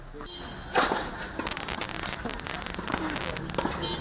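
A tennis ball struck by a racket, one sharp crack about a second in, followed by fainter knocks from the court and faint distant voices.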